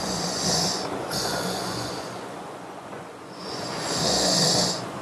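A man snoring in his sleep: two long snores about four seconds apart, the second near the end.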